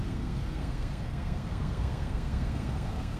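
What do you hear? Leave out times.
GPX Rato Esquire 250 motorcycle engine idling steadily while its newly fitted 28mm Keihin carburettor is adjusted with a screwdriver.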